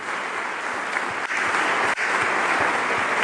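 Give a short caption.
A roomful of people applauding.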